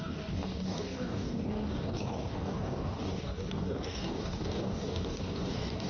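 Wind buffeting the microphone of a camera carried on a bicycle riding at about 20–25 km/h over a muddy grass track. Scattered light rattles and clicks come from the bike.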